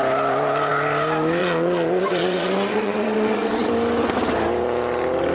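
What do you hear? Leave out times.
Turbocharged 2.0-litre four-cylinder engine of a tuned Lancia Delta Integrale 16v pulling under load, its pitch climbing slowly as the revs rise.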